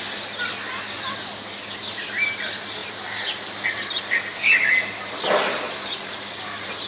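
Birds chirping in short, scattered calls over a steady background hiss, with a brief rushing swish about five seconds in.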